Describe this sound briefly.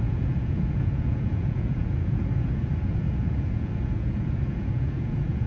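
Airliner cabin noise heard from a window seat in flight: a steady, loud low rumble of the jet engines and airflow over the fuselage, with a faint steady hum on top.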